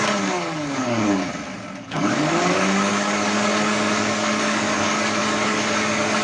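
Electric mixer-grinder motor spinning a small chutney jar of garlic, green chillies and mint. About half a second in it winds down to a brief stop, then starts again and spins back up to a steady run.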